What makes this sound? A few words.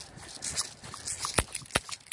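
airsoft pistol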